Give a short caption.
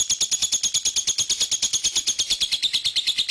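Fischer's lovebird singing its long 'ngekek' chatter: a very fast, even, high-pitched trill.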